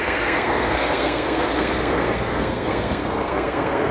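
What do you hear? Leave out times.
Twin-engine jet airliner climbing away after takeoff, its engines heard as a steady, distant rumble of jet noise.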